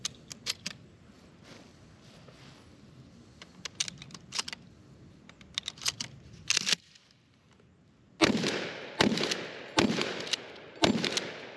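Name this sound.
shotgun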